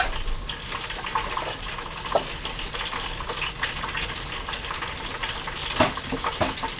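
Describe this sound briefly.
Hands working raw minced meat with chopped onion and spices in a ceramic bowl.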